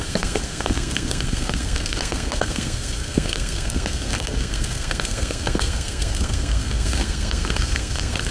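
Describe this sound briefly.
Rain falling, with many irregular drops tapping and dripping close by over a steady low rumble.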